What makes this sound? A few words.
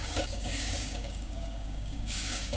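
ladle stirring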